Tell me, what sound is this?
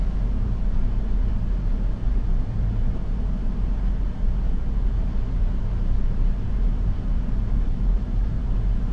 cargo hold ventilation
Keeping the cargo chilly.
ambience, ambient, atmosphere, claustrophobic, cold, cosmic, drone, field-recording, hyperdrive, hyperspace, industrial, interior, interstellar, lounge, relaxing, sci-fi, soundscape, space, spaceship, ventilation, vessel